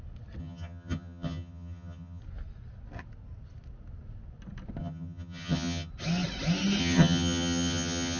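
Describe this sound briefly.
Cordless drill boring a screw hole at an angle through a plastic speaker mounting bracket on a car door. A short burst comes first.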